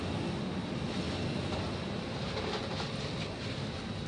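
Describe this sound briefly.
Steady rumbling noise of an airliner cabin during boarding, with a few faint ticks.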